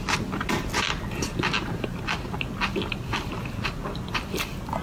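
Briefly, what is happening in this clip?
A person biting and chewing chili-oil-coated Chinese chives.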